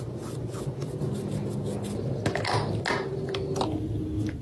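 Small clicks and taps from a gold metal makeup compact being handled and worked open, with two sharp clicks near the middle, the second followed by a brief ringing tone.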